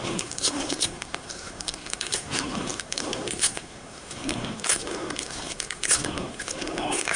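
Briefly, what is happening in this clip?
Straight-bladed craft knife scraping and carving a thin surface layer out of a strip of Styrodur extruded polystyrene foam.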